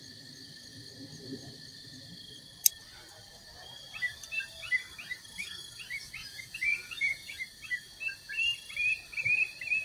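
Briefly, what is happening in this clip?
Outdoor dusk ambience: a steady high insect trill, typical of crickets or katydids.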